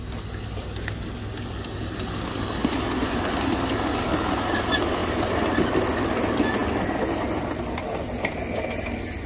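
Garden-railway model train's boxcars rolling past on brass track: a rising rumble of wheels on rail with scattered sharp clicks, building up about two seconds in and fading away near the end.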